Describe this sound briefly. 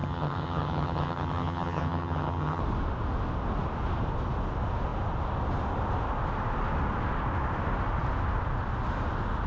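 Steady road and engine noise of a car driving, an even rush with no sudden events.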